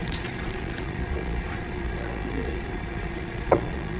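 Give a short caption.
Tojiro Pro nakiri knife chopping tightly rolled leafy greens into fine shreds on a plastic cutting board.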